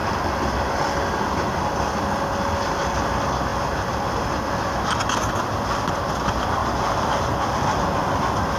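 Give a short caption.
Freight train of tank cars and boxcars rolling past, a steady rumble of steel wheels on the rails.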